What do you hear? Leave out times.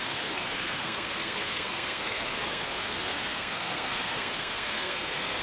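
Steady, even hiss that does not change.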